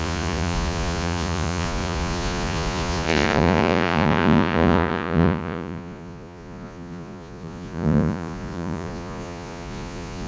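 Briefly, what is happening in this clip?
Heavy thunderstorm rain falling steadily.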